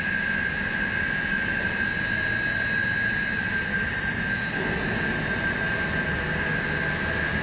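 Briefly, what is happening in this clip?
WANLONG PLC-600 bridge saw for stone.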